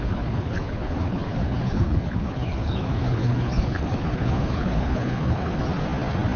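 Road traffic on a busy multi-lane city street: cars driving past, with a low engine rumble that builds slightly toward the end.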